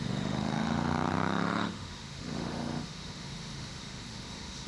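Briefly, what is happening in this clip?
Royal Enfield Super Meteor 650's 648 cc parallel-twin with an aftermarket Rhino Racing exhaust, revving up in several pulls with rising pitch.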